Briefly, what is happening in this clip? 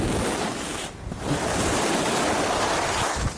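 Skis carving on a groomed piste at speed, with wind rushing over the microphone.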